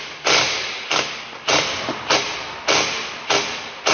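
A steady run of sharp thuds, about one every 0.6 seconds, each ringing out briefly in an echoing space.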